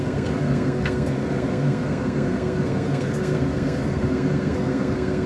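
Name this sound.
gas stove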